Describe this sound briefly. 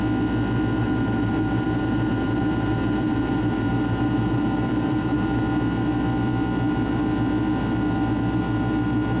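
Rolls-Royce RB211 turbofan engines of a Boeing 767-300 running steadily in flight, heard from inside the cabin over the wing: an even rush of airflow and engine noise with several steady tones held on top, unchanging throughout.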